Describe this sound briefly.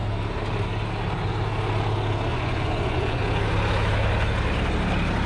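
Kenworth W900L sleeper semi tractor, running bobtail, drives slowly past under its diesel engine.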